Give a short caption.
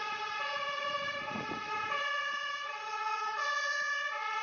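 Fire engine's two-tone siren alternating between a high and a low pitch, the truck driving past on a priority-1 emergency call.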